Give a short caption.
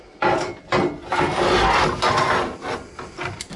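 A cast iron griddle being handled on a steel workbench: scraping, rubbing and metal knocks and clanks.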